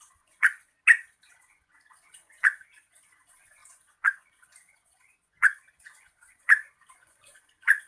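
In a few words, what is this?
bulbul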